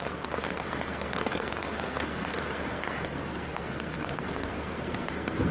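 Steady rain falling on the open-air parade ground, a continuous hiss with many small drop ticks picked up by the podium microphone. A soft low bump near the end.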